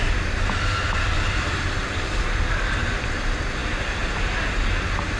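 Steady low engine rumble, with a few faint ticks about half a second in.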